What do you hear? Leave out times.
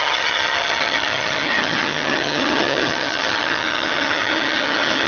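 Double-stack container train's steel wheels rolling past at speed: a steady rolling noise with high-pitched wheel squeal that comes in repeated falling tones as the trucks go by.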